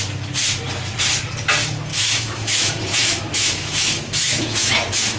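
Short hand broom sweeping dust off a concrete doorstep in quick, even strokes, about three to four swishes a second.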